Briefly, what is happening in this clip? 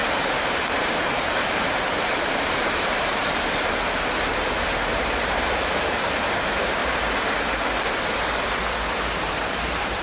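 Rushing water of a river in flood, a steady roar of noise.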